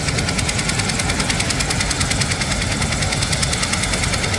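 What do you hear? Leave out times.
Military transport helicopter running steadily on the ground with its main rotor turning: a rapid, even beat of the blades over a steady high turbine whine.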